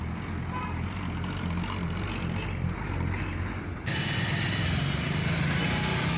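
Steady street-traffic hum with a low engine drone; about four seconds in it jumps louder to riding a motorcycle through town traffic, the engine running under a wind rush, with a brief high beep near the end.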